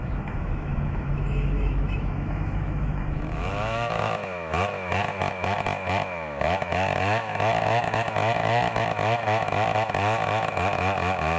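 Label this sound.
chainsaw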